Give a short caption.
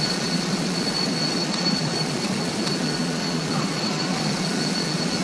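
Steady outdoor background hiss with a thin, steady high-pitched tone and a few faint, scattered clicks.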